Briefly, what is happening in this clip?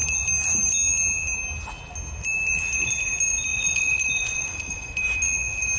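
Many goat neck bells tinkling and clanking together as the herd grazes and moves.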